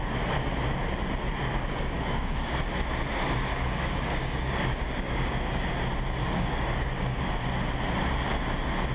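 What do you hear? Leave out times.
Steady, loud rush of the upward airflow in an indoor vertical wind tunnel's flight chamber, with the air blasting over the microphone.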